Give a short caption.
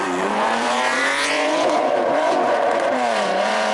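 BMW 3 Series (E36) rally car's engine revving hard as it accelerates past through the corner.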